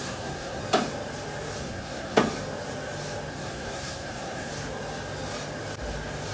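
SAS 3 kg drum coffee roaster running, with its blower, gas burner and turning double-wall drum giving a steady rushing noise. Two sharp clacks come about a second and about two seconds in.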